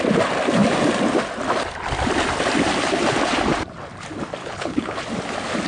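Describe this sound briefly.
Water splashing and sloshing as someone runs through knee-deep flood water, in several segments that start and stop abruptly.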